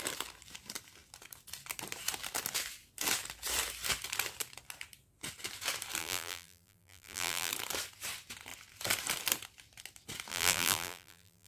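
Thin clear plastic sachets of diamond-painting rhinestones, taped together in a strip, crinkling as they are handled and turned, in irregular spells with short pauses between them.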